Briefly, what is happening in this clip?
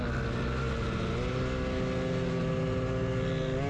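Dirt bike engines racing off-road, their pitch climbing and dropping again and again as the riders throttle up and back off, with more than one bike heard at once in the later part.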